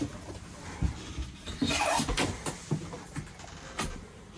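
Scattered light knocks and clicks, with a short rustling noise about two seconds in.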